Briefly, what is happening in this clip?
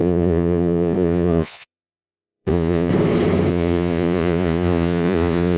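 Fireboat's diesel engines running with a steady, even drone.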